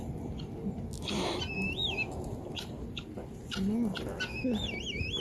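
A bird's wavering, whistled call, heard twice: a short one about one and a half seconds in and a longer warble of three or four wobbles near the end, over faint scattered clicks.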